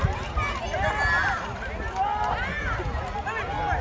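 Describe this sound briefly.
Many voices shouting and calling over each other from the spectators and players at the pitch, with no single voice clear, over a low uneven rumble.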